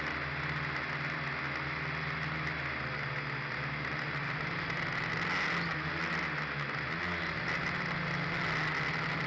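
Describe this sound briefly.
Dromida Ominus FPV quadcopter's motors and propellers buzzing loudly and steadily, heard close up through its own onboard camera microphone.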